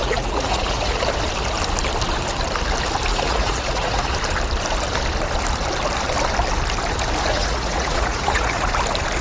Moret-Loing-et-Orvanne, France - The Loing river
The Loing river flowing early on the morning.